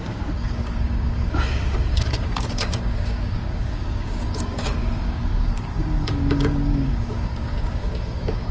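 Scattered small metallic clicks and clinks of hand tools and wire being handled during electrical work, over a steady low rumble, with a brief low tone about six seconds in.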